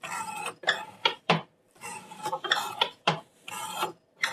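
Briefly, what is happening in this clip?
A CPM 15V steel knife blade in a weighted rope-cutting test rig, drawn repeatedly through rope in a fast run of rasping slicing strokes with metallic clatter from the rig.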